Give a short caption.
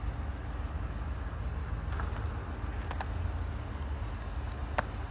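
Pickup truck engine idling after a cold remote start: a steady low rumble, with a few faint short clicks over it.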